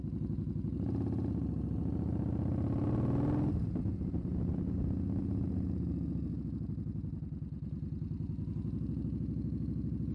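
Cruiser motorcycle engine running while stationary. The revs climb for about three seconds, drop back sharply about three and a half seconds in, and then settle into a steady, pulsing idle.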